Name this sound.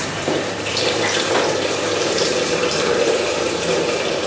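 urination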